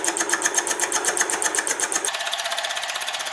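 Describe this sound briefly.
Mini vertical mill running a carbide fly cutter through a light facing cut on a cold rolled steel block, a fast, even ticking as the single cutting tip strikes the steel on every turn over the steady run of the mill.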